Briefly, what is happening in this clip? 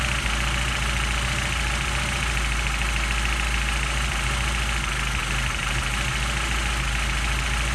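Mercedes-Benz 190SL four-cylinder engine idling steadily at about 700 rpm on its twin Solex carburetors, with the idle just set.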